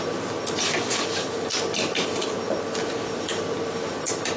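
Magic: The Gathering cards being handled on a tabletop: irregular light clicks and taps as cards are picked up, set down and shuffled in the hand, over a faint steady hum.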